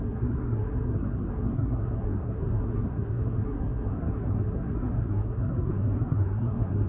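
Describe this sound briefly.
Steady road noise of a 2015 Hyundai i20 driving at an even pace, heard from inside the cabin: a low, unchanging rumble of engine and tyres.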